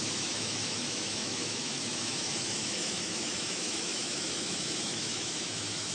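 Pine nut shelling machine running: a loud, steady noise with a low hum underneath.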